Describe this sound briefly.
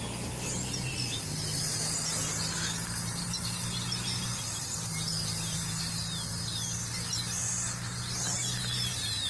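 Small birds chirping and twittering in quick short calls, over a steady low hum and passing swells of rushing noise.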